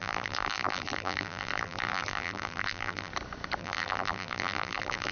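Rain patter: irregular, sharp drop ticks, thickest about half a second in.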